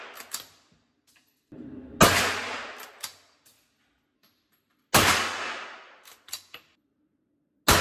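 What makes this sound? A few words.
rifle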